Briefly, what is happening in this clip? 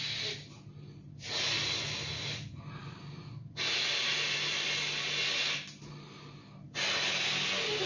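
A man blowing up a pink spiral latex balloon by mouth: four long breaths rush into it, with short pauses between them to inhale.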